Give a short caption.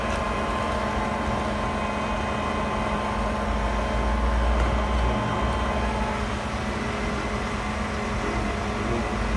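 Steady electrical machine hum with several steady tones, the running of workshop equipment such as a BGA rework station.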